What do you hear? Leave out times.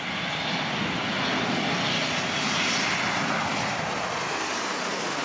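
Jet airliner engines on the runway, heard in several cuts.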